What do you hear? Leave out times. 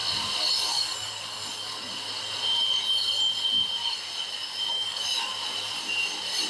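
Boda brushless wall chaser running under load and cutting a groove into a wall: a steady high motor whine over the grinding of its blades in the masonry.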